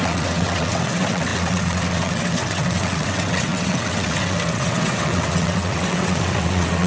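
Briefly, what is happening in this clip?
Kubota DC70 rice combine harvester's diesel engine running steadily under load as it cuts and threshes rice.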